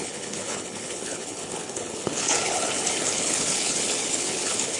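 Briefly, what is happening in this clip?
Hot oil sizzling as dollops of potato-and-egg fritter batter are dropped in to deep-fry.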